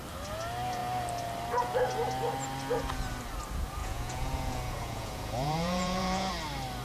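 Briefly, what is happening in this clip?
A cow mooing several times in long, low, drawn-out calls.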